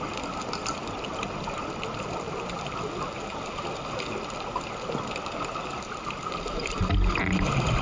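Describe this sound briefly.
Underwater sound picked up by a camera in a dive housing.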